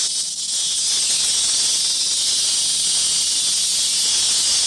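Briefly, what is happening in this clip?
A cicada buzzing loudly as a cat plays with it.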